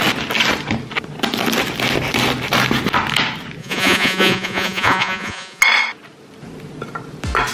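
Bread knife sawing through the crusty, oat-topped crust of a seeded whole-grain loaf: a run of crackly, crunching sawing strokes for about six seconds. A single sharp knock follows, the loudest moment, and then it goes quieter.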